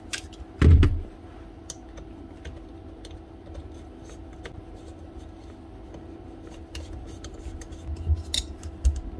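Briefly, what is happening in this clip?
Clicks, taps and knocks of an old Makita nut gun's housing, gears and screws being handled and fitted back together on a workbench.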